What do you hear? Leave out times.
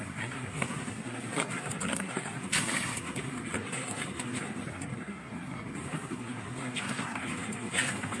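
Steady low rumble aboard a motor fishing boat, with a few short knocks as a large yellowfin tuna is hauled against the rim of a plastic fish hold.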